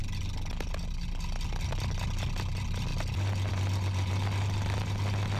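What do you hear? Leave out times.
Corvair 3.0 L air-cooled flat-six aircraft engine running with its propeller turning, run up for an ignition-timing check.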